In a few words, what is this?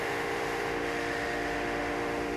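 air compressor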